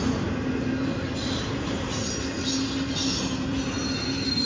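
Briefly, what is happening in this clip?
Double-stack intermodal freight cars rolling past: steel wheels running on the rails in a steady loud rumble with a low drone, high-pitched wheel squeal coming and going, and scattered clicks of wheels over rail joints.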